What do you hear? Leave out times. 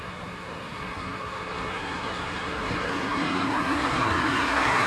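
Class 117 diesel multiple unit running close past along the platform, its underfloor diesel engines growing steadily louder as it nears, with an engine note that rises slowly in pitch.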